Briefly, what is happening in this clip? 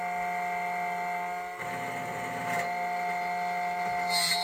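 SEC-E9 CNC key cutting machine's spindle motor whining steadily as its cutter mills the blade of a car key.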